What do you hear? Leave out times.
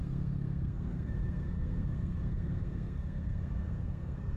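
Honda CRF250L's single-cylinder engine and exhaust running steadily while riding along a road, with a low rumble underneath.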